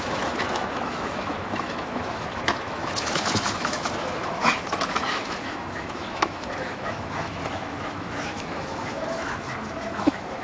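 A dog splashing and pawing in the shallow water of a plastic paddling pool. A few sharp splashes and clicks come over a steady background hiss, with a quick cluster of them about three seconds in.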